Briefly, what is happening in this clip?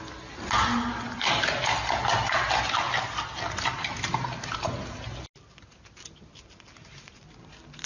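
Animals chewing food close to the microphone.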